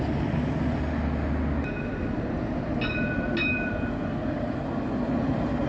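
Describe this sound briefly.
Street traffic.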